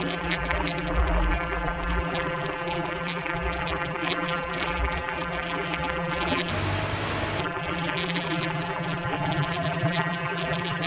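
Heavy rain drumming on the roof and windows of a Scania K230UB city bus, heard from inside the cabin, over the low drone of the bus's Scania DC9 diesel engine. The engine drone grows louder about halfway through, as the bus pulls harder.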